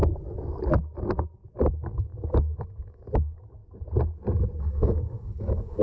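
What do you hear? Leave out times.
Irregular knocks and metallic clatter of a magnet-fishing pole and magnet working in a street drain, over a low rumble.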